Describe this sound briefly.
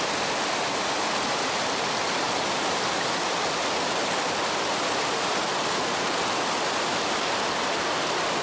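Spring-fed stream feeding the Jordan River, its fast white water rushing and splashing over rocks in a steady, loud rush.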